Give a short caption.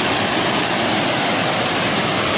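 Bond Falls' wide waterfall and river rapids rushing, a loud, steady wash of falling water.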